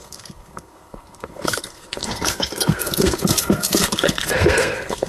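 Rigged soft-plastic pike lures being handled: metal leaders, swivels and treble hooks clink and rustle in a string of small irregular clicks. The clicks begin about a second in, after a near-silent start.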